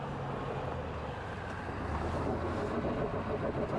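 Ford F-350 Super Duty's Power Stroke turbo-diesel V8 running under load on a loose hill climb, getting louder about two seconds in.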